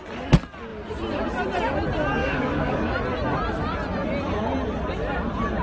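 Two gunshots about half a second apart, then a dense crowd of many voices shouting and talking at once.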